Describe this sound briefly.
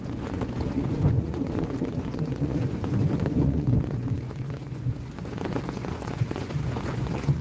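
Heavy rain falling steadily on surfaces.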